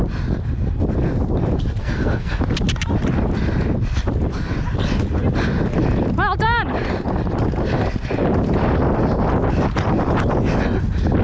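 Heavy wind rushing on the camera microphone as a horse gallops cross-country and jumps a fence, with faint irregular knocks through it. About six and a half seconds in comes one short high-pitched call that wavers up and down.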